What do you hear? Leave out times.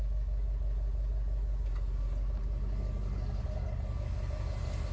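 Square-body Chevy K30 wrecker's engine idling steadily.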